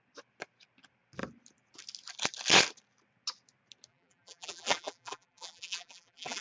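Foil wrapper of a 2017-18 Upper Deck Series 1 hockey card pack crinkling and tearing in the hands: a scatter of sharp crackles, with the loudest crunch about two and a half seconds in.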